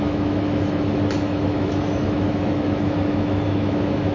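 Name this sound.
gelato machine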